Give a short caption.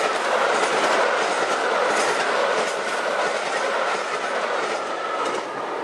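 Steam locomotive hauling a passenger train past on the main line.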